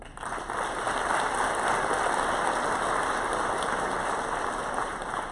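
Audience applause, an even patter of many hands clapping that swells in the first second or so and eases slightly near the end.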